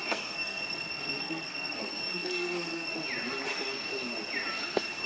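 Outdoor ambience dominated by a steady high-pitched insect drone, with two short falling whistle-like calls a little past the middle and a few faint clicks.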